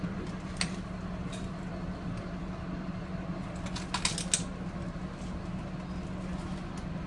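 A steady low hum with a few light clicks: one sharp click about half a second in and a short rattling cluster of clicks about four seconds in.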